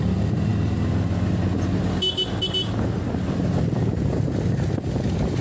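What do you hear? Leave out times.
TVS NTorq 125 scooter's single-cylinder engine running steadily at riding speed with road noise, in traffic.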